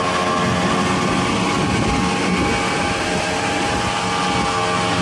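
Boat motor running steadily at cruising speed, a constant engine hum over the rush of water and wind as the hull moves.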